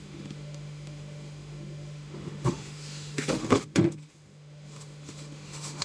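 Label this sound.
hum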